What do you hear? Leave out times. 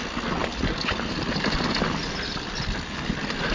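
Mountain bike ridden down a rough trail: tyres rumbling over dirt and roots, with the bike rattling and knocking continually over bumps.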